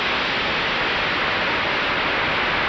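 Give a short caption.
Twin 64 mm electric ducted fans and rushing air heard from a camera mounted on the E-flite A-10 Thunderbolt II in flight: a loud, dense, steady rush with a faint steady whine.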